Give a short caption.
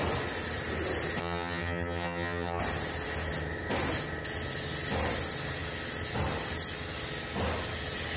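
Compressed-air gravity-feed spray gun spraying clear coat.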